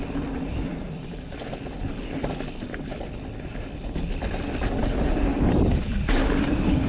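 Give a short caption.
Mountain bike descending a dirt trail: steady wind rush over the chin-mounted action camera's microphone, tyres running on dirt, and the bike rattling and clicking over bumps.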